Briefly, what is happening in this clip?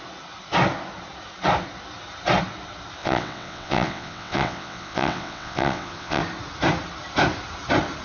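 Great Western-type steam locomotive starting a train from a stand, its cylinder drain cocks open.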